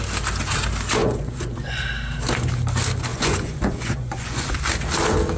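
Several knocks and rustles as a clogged, folded return-air filter is handled and worked out of an air handler's filter slot, over a steady low hum.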